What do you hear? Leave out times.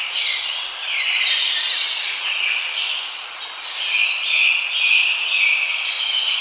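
Many birds chirping and calling over one another in a dense, continuous chorus, with a steady hiss beneath.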